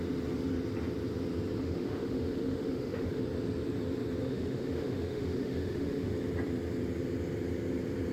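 Fishing boat's deck machinery running with a steady, unbroken drone, over the hiss of water and fish pouring from a fish-pump hose into a deck hopper, with a few faint knocks.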